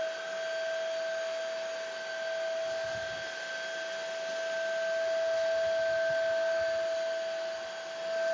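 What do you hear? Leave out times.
PrettyCare W100 cordless stick vacuum running in normal mode.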